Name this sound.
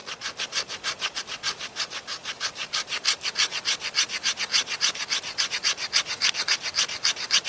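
wood scraping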